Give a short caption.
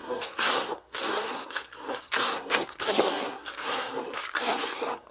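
Hands mixing groundbait.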